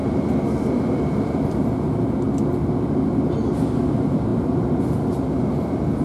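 Passenger train standing at the platform with its equipment running: a steady low rumble, with a thin high whine that fades out about one and a half seconds in.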